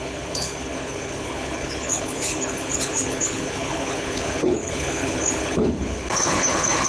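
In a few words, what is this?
lathe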